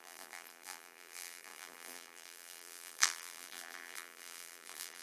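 Soft handling noise of a sewn vinyl cover being folded and tucked over a plastic console lid, with small scattered ticks and one sharp click about three seconds in.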